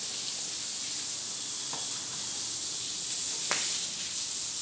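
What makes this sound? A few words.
hose water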